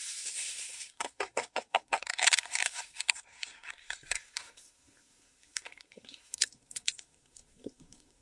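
Crinkling, crackling handling noise: a short hiss, then a quick run of sharp crackles that thins out into scattered clicks.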